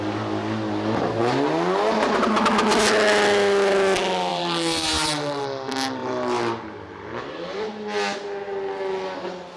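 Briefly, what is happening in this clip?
Car engines revving hard and accelerating as cars pass one after another, each run climbing steeply in pitch and dropping back, repeated many times.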